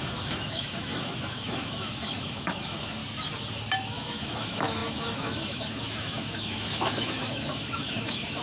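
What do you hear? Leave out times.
Chickens clucking in the background, with a few sharp clinks and knocks of a ladle against a bowl and pot as the banana dessert is served.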